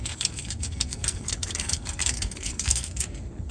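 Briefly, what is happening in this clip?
Crinkling and tearing of an instant noodle cup's paper lid and plastic seasoning sachets as they are peeled, torn open and squeezed out.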